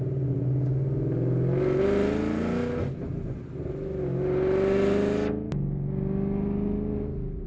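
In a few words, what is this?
car engine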